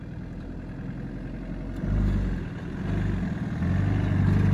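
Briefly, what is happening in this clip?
Land Rover Discovery's 300Tdi 2.5-litre four-cylinder turbodiesel working as the truck crawls through deep ruts on a dirt track, heard from outside.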